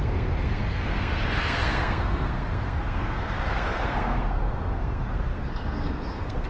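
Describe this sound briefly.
Steady road and engine noise from a car driving on town streets.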